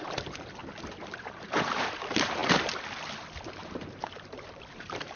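Sea water splashing and sloshing against a boat's hull around a hooked sailfish at the surface, with a louder burst of splashing about one and a half seconds in.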